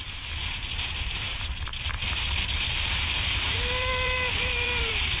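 Wind buffeting a helmet camera's microphone, with tyre noise from a mountain bike rolling fast down a paved lane. Near the end come two long, held, pitched hoots, each sagging in pitch as it ends.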